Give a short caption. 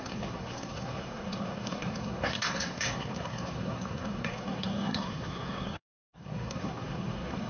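Banana fritters (pazhampori) deep-frying in hot oil in a kadai: a steady sizzle with scattered crackling pops.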